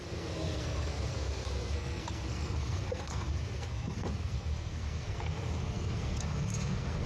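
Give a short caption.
An ignition coil and its wiring connector being handled and refitted on a petrol engine's cam cover.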